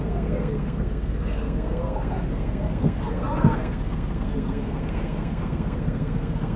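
Boat engine running steadily, a low even drone.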